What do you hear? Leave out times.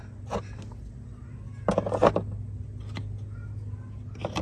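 Scattered light clicks, knocks and rubbing of hands working under a truck's hood: a plastic funnel being lifted out of the oil filler neck and a rubber hose being handled. A steady low hum sits under them.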